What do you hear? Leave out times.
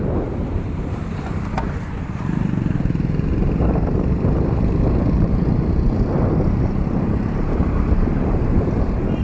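Wind buffeting the microphone over the steady running of a motor scooter riding along a road, with engine and tyre noise underneath.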